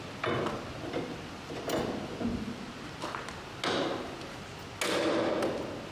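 Steel tie-down chain and chain binder clanking as the binder is levered tight with a cheater pipe: four separate metallic clanks, the loudest about four and a half seconds in, ringing briefly after it.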